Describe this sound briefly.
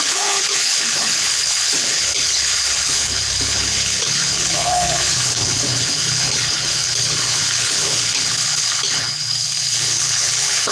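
Sliced bamboo shoots and leafy greens sizzling as they are stir-fried in a metal wok, with a steady hiss and a metal spatula scraping and clinking against the pan now and then.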